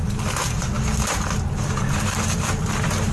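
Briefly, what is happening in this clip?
Bubble-wrap packaging being pulled apart and crinkled by hand as a parcel is opened: irregular crackling rustles.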